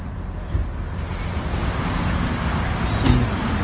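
Wind rushing over the phone's microphone with a low rumble, swelling into a broad hiss about a second in, with a faint knock just before.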